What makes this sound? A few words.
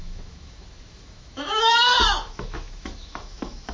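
goat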